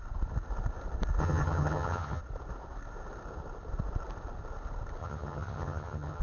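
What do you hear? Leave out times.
Wind buffeting the microphone over a steady low rumble with scattered light rattles: a wheeled dog rig rolling along a dirt track behind a running sled-dog team.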